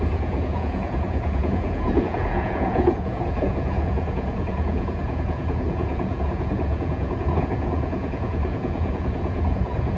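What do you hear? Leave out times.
Chu-Kuang express passenger train running along the line, heard from its rear carriage: a steady rumble of wheels on the rails with a low hum and scattered faint clicks.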